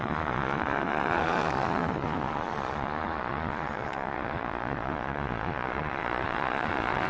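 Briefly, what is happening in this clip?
Street traffic noise.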